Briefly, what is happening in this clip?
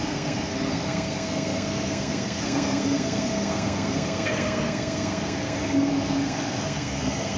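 Sawdust sieving machine running with its feed conveyor.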